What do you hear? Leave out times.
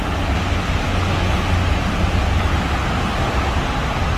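Fifth-generation Hong Kong Peak Tram funicular car running, a steady low rumble with a hiss over it.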